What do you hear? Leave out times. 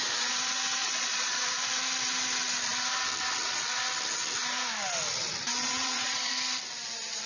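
Electric angle grinder with a flap disc grinding rust off an iron railing: a steady motor whine over the hiss of the disc on the metal.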